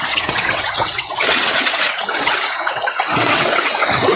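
Running water of a shallow rocky stream, a steady rushing hiss, with a brief loud crackling burst about one and a half seconds in.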